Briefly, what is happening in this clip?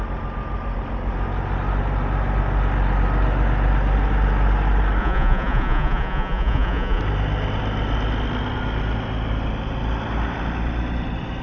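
Kenworth T600 grain truck's diesel engine running as the truck drives slowly and draws near. A steady low drone grows louder as it approaches.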